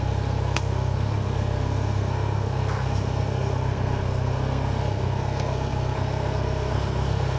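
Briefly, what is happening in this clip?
2021 Kawasaki Z900's inline-four engine idling steadily through its stock exhaust, with no revving.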